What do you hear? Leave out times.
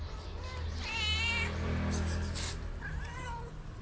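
Cats meowing repeatedly for food: a string of loud meows.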